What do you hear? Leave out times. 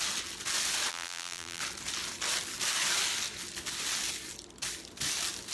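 Sheet of used tissue paper crinkling and rustling as it is smoothed flat and folded by hand on a countertop, in repeated irregular rustles.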